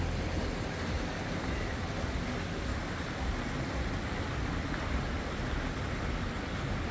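Steady outdoor background noise: a low rumble under an even hiss, with no distinct events.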